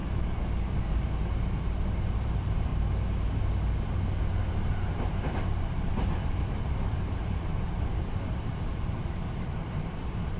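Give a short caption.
Hankyu 7000 series electric commuter train running along the line, heard from inside the passenger car: a steady low rumble of wheels on rail with a hum, and a few faint clicks.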